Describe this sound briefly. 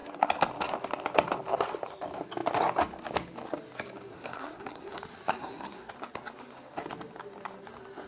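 Small cardboard box and the plastic case inside it handled.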